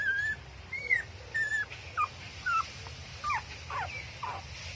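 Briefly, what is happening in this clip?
Newborn puppies squeaking and whimpering as they nurse at the mother dog.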